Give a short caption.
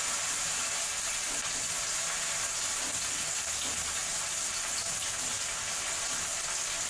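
Sliced onions, curry leaves and green chillies sizzling in hot oil in a metal cheenachatti (Kerala wok), a steady frying hiss.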